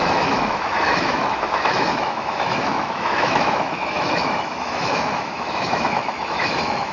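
TGV Atlantique high-speed trainset passing close by: a steady rush of wheel and rail noise as the coaches go by. Near the end a brief two-note tone sounds at the loudest moment.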